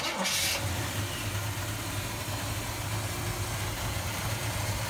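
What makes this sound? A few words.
car engine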